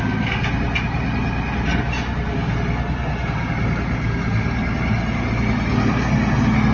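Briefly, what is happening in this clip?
Daewoo Solar 200W wheeled excavator's diesel engine working under load as it digs and dumps soil.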